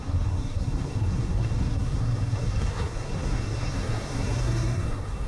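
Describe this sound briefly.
Motorcycle engine running steadily on the move, with road and wind noise.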